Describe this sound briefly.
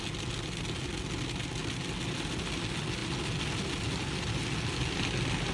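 Automatic car wash heard from inside the car: a steady low rumble of the wash.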